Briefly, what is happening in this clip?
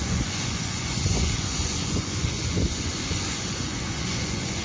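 Rescue helicopter running on the ground: a steady high turbine whine over the rumble of the turning rotor.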